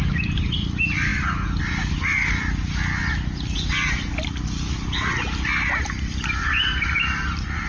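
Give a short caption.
Crows cawing again and again over a low, steady wash of water sloshing around wading legs in a shallow creek.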